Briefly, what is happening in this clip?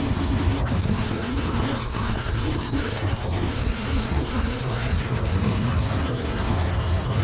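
A steady, high-pitched chorus of insects trilling without a break, over a low rumble.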